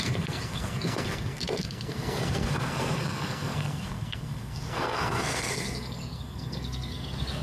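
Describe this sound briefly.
Rustling and handling noises with a few small knocks as a freshly landed fish is taken out of a landing net and unhooked.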